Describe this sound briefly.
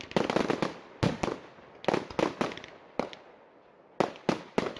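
A 50-shot, 30 mm fan-pattern brocade firework cake (Angelfire BFC50FANA) firing shot after shot.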